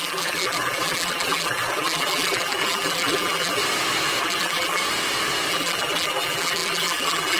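Hand-held hair dryer running steadily while blow-drying washed hair: a constant rush of air with a faint high whine.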